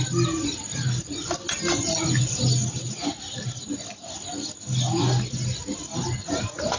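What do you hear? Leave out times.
Pieces of a baked clay pot being bitten and chewed close to a microphone: a few sharp snaps and crunches scattered through, with short bouts of low, rhythmic chewing.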